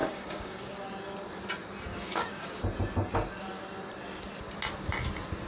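Light clicks and knocks of a multimeter's test leads and a laptop charger's cable and DC plug being picked up and handled on a glass table top: a handful of scattered taps, with a quick cluster in the middle.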